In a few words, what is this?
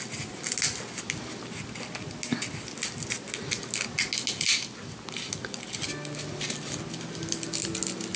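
nut shells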